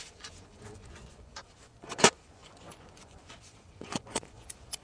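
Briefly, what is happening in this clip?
Loose steel go-kart parts clinking and knocking as a front steering spindle, coil spring, washers and bolts are fitted by hand: scattered sharp metallic clicks and taps, a few of them louder knocks.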